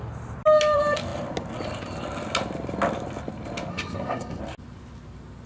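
A woman's voice: a high, drawn-out call about half a second in, followed by scattered clicks and knocks.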